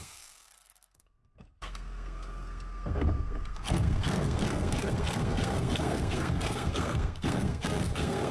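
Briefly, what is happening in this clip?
Cordless power ratchet spinning 10 mm bolts out of a car's bumper: a short faint run.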